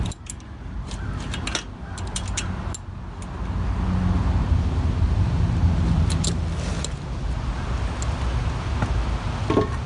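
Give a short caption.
Scattered metallic clicks and knocks of hand tools working the timing belt tensioner and its bolt, over a steady low hum.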